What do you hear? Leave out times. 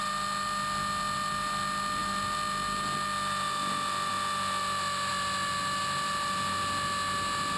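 Electric 450-size RC helicopter in flight, heard from on board: a steady, high whine from the brushless motor and gears over the rotor's hum.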